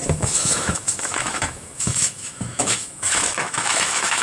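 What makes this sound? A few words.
plastic packaging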